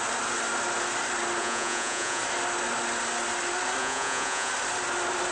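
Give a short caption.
Electric jet-surfboard jet drive running steadily on a test rig, a steady motor whine over the loud rush of water churning out of the pump outlet.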